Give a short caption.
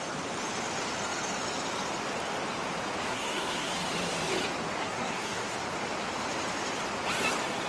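Steady rushing of shallow river water flowing over the rock shoals.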